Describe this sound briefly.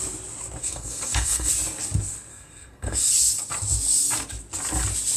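Hands sliding and pressing a glued paper cutout flat onto a sheet of paper on a wooden table: soft paper rubbing and rustling, with a few light taps.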